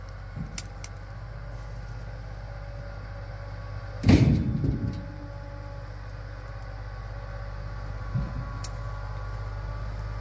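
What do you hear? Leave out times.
Kubota tractor's diesel engine running steadily, its pitch rising and falling at times as it revs.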